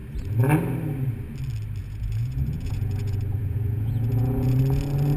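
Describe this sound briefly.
2003 SVT Mustang Cobra's supercharged V8 driving with the top down.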